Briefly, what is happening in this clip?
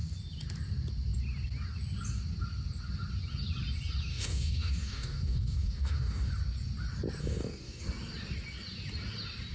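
Outdoor ambience: a steady low rumble on the microphone.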